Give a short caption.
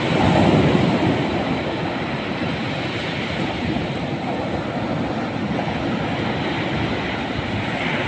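Surf breaking on a sandy beach.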